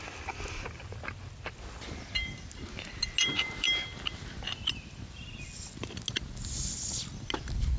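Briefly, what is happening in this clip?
A glass beer bottle's crown cap is worked open with a knife blade. There are metallic clicks and scrapes on the cap.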